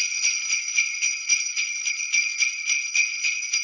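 Sleigh bells jingling in a steady rhythm, shaken about four times a second.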